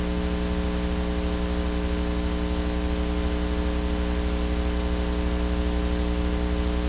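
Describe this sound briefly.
Steady electrical mains hum with a layer of hiss, unchanging throughout, with no sound of fish or machinery in it.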